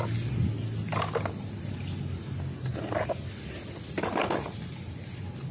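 Mud-covered plastic toys clunking and knocking as they are picked up off a wooden tray and dropped into a plastic basket: a few short separate knocks, the loudest a quick cluster about four seconds in.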